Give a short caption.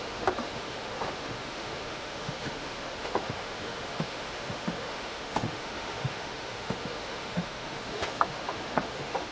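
Steady rushing of a mountain stream, with irregular light knocks and clicks of footsteps on wooden stairs.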